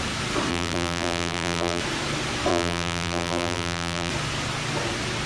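Steady room hiss of air conditioning, with a few faint soft handling sounds.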